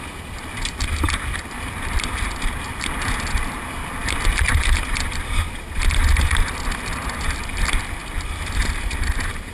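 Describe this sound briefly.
Mountain bike ridden over a rough dirt singletrack, heard from a helmet-mounted camera: tyres on dirt with a low rumble, broken by irregular knocks and rattles as the bike hits bumps.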